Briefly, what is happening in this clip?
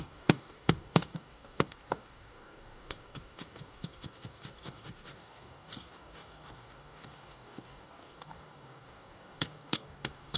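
Hatchet splitting dry wooden offcuts into kindling on a stump.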